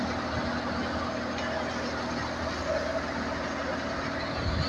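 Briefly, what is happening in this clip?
YTO EF604 tractor's diesel engine running steadily, driving a thresher under load as it threshes toria, the engine drone and the thresher's whir blended into one even hum.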